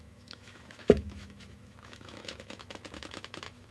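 A single sharp click with a low thud about a second in: a rod of a Ulanzi mini Bowens octagonal softbox being forced until it clicks into place, which takes a lot of pressure. Faint ticks and handling noise from the softbox frame otherwise.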